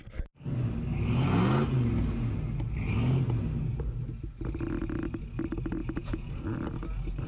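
Ford Bronco's engine revving up and back down twice, then running steadily.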